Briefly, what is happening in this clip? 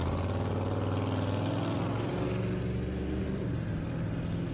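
A car engine accelerating, heard from inside a car's cabin.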